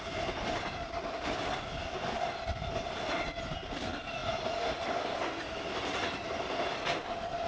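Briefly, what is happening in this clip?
CSX freight train's autorack cars rolling past close by at speed: a continuous rumble with wheels clicking over rail joints, and a steady whine held on one pitch throughout.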